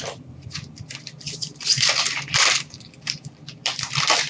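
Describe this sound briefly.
Hockey card pack wrapper crinkling and tearing as it is opened, with cards rustling in the hands.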